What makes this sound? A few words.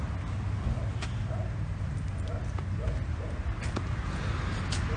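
traffic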